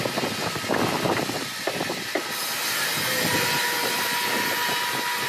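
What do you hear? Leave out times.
Large band sawmill running, its blade cutting through a giant log with a steady high-pitched whine and hiss.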